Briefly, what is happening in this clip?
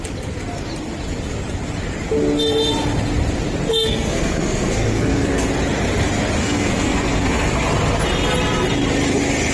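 Street traffic noise with vehicle horns honking.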